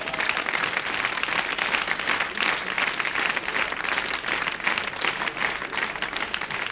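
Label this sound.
applause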